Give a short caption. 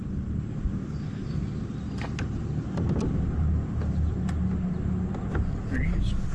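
Bow-mounted electric trolling motor humming steadily.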